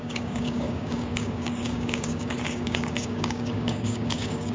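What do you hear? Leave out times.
Light rustling and crinkling of small paper pieces being handled, with many quick little crackles, over a steady low hum.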